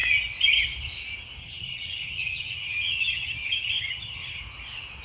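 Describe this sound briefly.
Small birds chirping and twittering in quick clusters, on and off with short pauses, fairly quiet.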